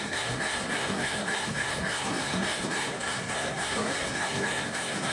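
Power hammer striking a red-hot steel bar in rapid, steady, even blows, with a steady high whine from the machine underneath.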